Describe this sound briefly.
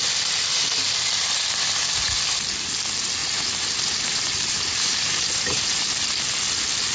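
Beef steaks and sliced garlic sizzling in oil in a frying pan, a steady hiss with a few light clicks.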